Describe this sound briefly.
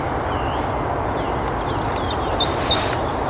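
Early-morning birdsong: many small birds chirping and whistling, with a few harsh crow caws, over a steady low background rumble.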